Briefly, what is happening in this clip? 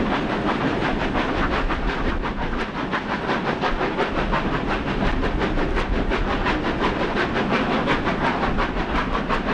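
A steam-hauled train in motion, heard from a carriage window: the steady, loud rumble and clatter of wheels on rail, with fast, even rhythmic beats running through it.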